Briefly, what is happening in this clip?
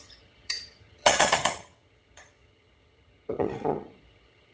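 Spoon clinking and scraping against a ceramic bowl and a stainless steel mixing bowl.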